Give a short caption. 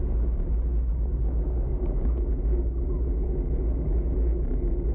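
Steady rumble of wind on the microphone and bicycle tyres running on asphalt while riding along a street.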